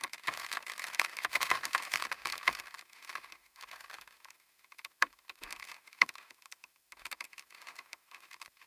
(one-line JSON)
{"title": "Lithuania, Utena, on the first ice", "date": "2011-12-28 15:30:00", "description": "The first ice on the shore of the lake. Its about 1-2 milimetres thin and acts as good membrane. Ive placed contact microphones on it to record subtle movements in water.", "latitude": "55.52", "longitude": "25.63", "altitude": "127", "timezone": "Europe/Vilnius"}